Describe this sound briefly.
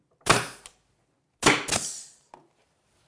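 Power stapler firing staples into plywood to tack a cabinet's rear stretcher in place.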